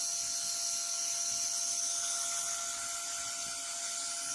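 Small cooling fan on the laser diode module running steadily: a constant whine over an even airy hiss.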